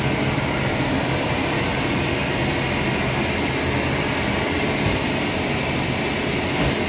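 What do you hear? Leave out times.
Steady mechanical din of a running blown-film plastic extrusion line, with its extruder drive, motors and film winder all running, a low hum throughout and a few brief clicks.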